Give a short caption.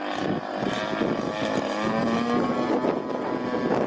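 Propeller engine of a CAP 232 aerobatic plane in flight, its note rising and falling in pitch as it manoeuvres overhead.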